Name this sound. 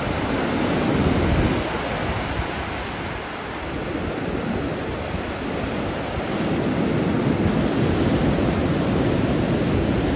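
ocean waves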